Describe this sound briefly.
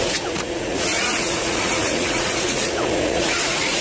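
Pneumatic die grinder with a small sanding disc grinding steel flat bar, over a constant hiss of air.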